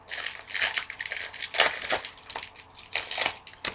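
Baseball card pack wrapper crinkling and tearing as it is opened by hand: an irregular run of crackly rustles that stops just before the end.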